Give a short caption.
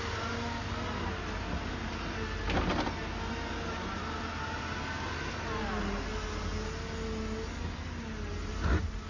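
Cat M317F wheeled excavator working, its diesel engine and hydraulics running with a steady pitched drone that repeatedly dips and recovers as the hydraulics take load. A few sharp knocks come through.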